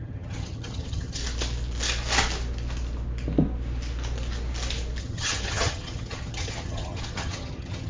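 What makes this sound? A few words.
foil wrapper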